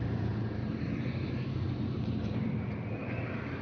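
A motorcycle's engine running steadily while riding in traffic, heard from on board, with a constant low hum and road noise. It starts abruptly just after the beginning.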